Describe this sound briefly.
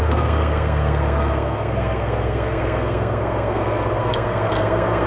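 An engine running steadily with a low hum.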